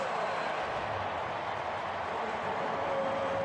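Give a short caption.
Stadium crowd cheering a touchdown: a steady, even wash of many voices.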